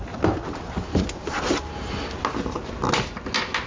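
Plastic cargo-area sill trim panel being pressed home by hand, its push-in clips snapping into place with a series of sharp clicks and knocks.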